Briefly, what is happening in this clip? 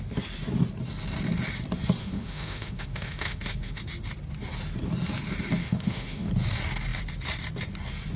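Knife blade scraping and shaving dry, crumbly soap in many short, irregular strokes, with the crunch of the soap crumbling and flaking off.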